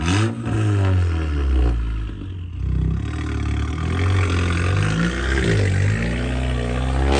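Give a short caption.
Skoda Octavia A5 TSI petrol engine through a split aftermarket exhaust with Akrapovic tips, revved hard in quick repeated blips, each rising and falling, with sharp pops and cracks between them.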